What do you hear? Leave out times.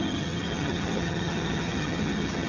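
Pégas fine-cut band saw running and cutting through a small wooden workpiece.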